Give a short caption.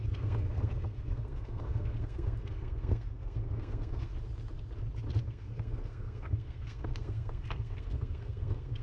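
Wind buffeting the microphone of a camera riding along on a moving bicycle.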